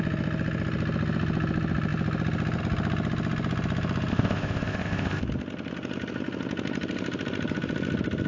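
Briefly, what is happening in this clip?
Single-cylinder diesel engines of two-wheel walking tractors running under load, a steady rapid knocking chug as they pull loaded carts.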